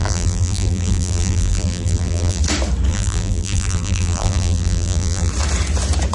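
Wrapping rustling and crinkling as a tightly wrapped item is worked open by hand, with scattered small clicks and a sharper one about two and a half seconds in. A steady low hum runs underneath.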